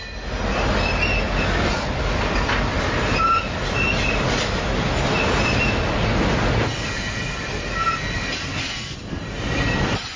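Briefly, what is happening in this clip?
Double-stack intermodal container cars of a freight train rolling past.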